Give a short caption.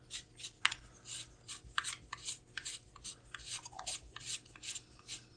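Shotgun barrel nut being spun onto its threads by hand: light metallic scraping and clicking. A few scrapes come first.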